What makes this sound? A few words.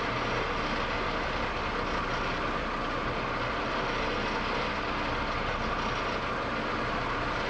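lathe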